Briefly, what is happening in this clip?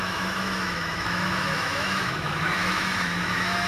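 Car engines revved hard during tyre-smoking burnouts, with the spinning tyres hissing and squealing.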